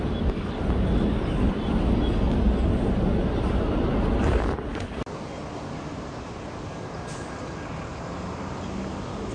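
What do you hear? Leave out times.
Urban street ambience of steady distant traffic noise.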